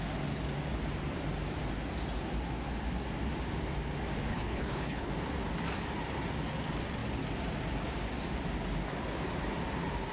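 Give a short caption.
Several racing go-karts lapping an indoor track: a continuous, loud mechanical drone of karts running together, with no single pass standing out.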